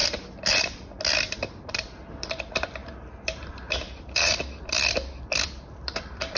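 Hand ratchet wrench on an E-Torx 14 socket clicking in short bursts, roughly two a second, as the main bearing cap bolts are snugged down by hand until the cap seats on the block.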